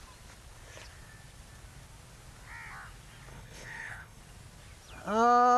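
Crows cawing faintly, about three calls spread through the stretch. Near the end a loud, steady, held tone begins and keeps going.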